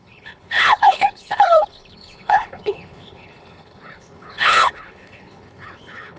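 A young woman sobbing and wailing, a string of loud broken cries that fall in pitch, with one longer rising-and-falling wail about four and a half seconds in, then fainter whimpers.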